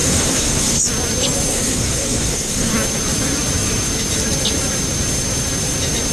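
Flying insects buzzing steadily around a desert spring, with one short, high chirp about half a second in.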